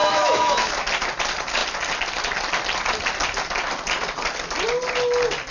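Theatre audience applauding steadily, a dense patter of many hands clapping, with voices calling out over it near the start and again about five seconds in.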